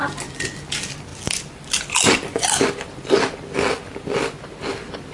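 A person biting into and chewing a single potato crisp: a run of sharp, irregular crunches, the loudest about one and a half seconds in, tapering off toward the end.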